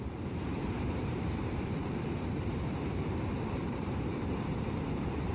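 Heavy ocean surf breaking on a beach: a steady, low rushing roar of big waves, mixed with wind on the microphone.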